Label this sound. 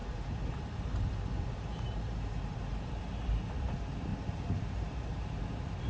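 car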